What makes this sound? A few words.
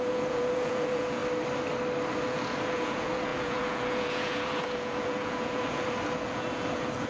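train horn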